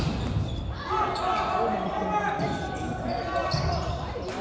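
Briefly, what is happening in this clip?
Volleyball rally in a gymnasium: repeated sharp slaps of the ball off players' arms and hands, with players shouting and calling through the play.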